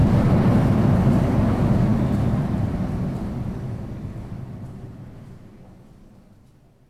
Klovska Metro Station, Kiev, Ukraine
At 107 meters, the deepest underground station in Europe is found in Kiev. However Klovska Station, featured here, is only about 80 meters deep.
Schoeps CCM4Lg & CCM8Lg M/S in modified Rode blimp directly into a Sound Devices 702 recorder.
Edited in Wave Editor on Mac OSx 10.5
13 September 2009